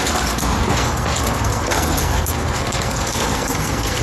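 Steady rain falling, an even hiss with scattered drips and ticks.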